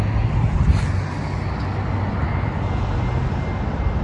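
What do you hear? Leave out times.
Steady outdoor rumble of road traffic and wind on the microphone.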